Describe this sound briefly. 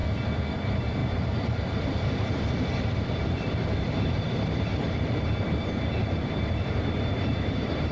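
Burlington Northern EMD F-unit diesel locomotives running, a steady engine rumble.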